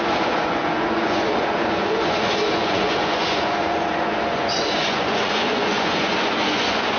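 Train rolling past: a steady rumble of steel wheels on rail, with irregular clicks as the wheels cross the rail joints and a faint wheel squeal.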